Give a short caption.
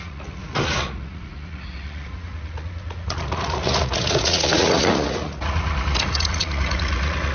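Farm tractor engine running as it drives.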